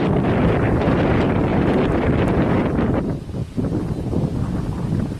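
Wind buffeting the microphone over the steady rumble of a freight train's cars rolling past a grade crossing. The noise eases a little about three seconds in.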